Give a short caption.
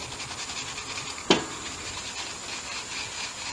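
A cloth rag rubbing in quick repeated strokes over a desktop CPU's metal lid, wiping off old thermal paste.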